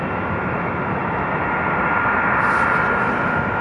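Distant Boeing E-3A AWACS jet lifting off at takeoff power: its four TF33 turbofan engines make a steady rushing noise with a high whine held on one pitch, growing a little louder about halfway through.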